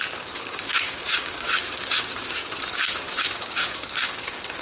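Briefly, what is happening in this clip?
Berbere-and-tomato sauce sizzling in a nonstick frying pan, with irregular small pops and crackles.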